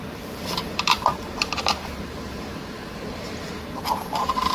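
A few sharp clicks and clinks, the loudest ringing briefly, then a quick run of soft ticks near the end: small hard objects being handled.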